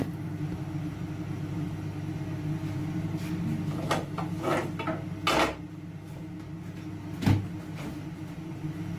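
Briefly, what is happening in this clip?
Steady low electrical hum of a running kitchen appliance, with scattered knocks and clinks of cookware and utensils, about a dozen.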